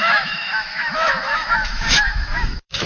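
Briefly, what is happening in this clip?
A large flock of geese flying over in V-formations, honking constantly with many overlapping calls.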